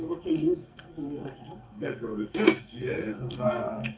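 Tableware clinking at a meal, with one sharp clink about two and a half seconds in, under background voices.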